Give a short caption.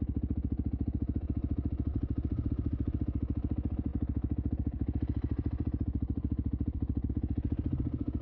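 Dirt bike engine running steadily under way.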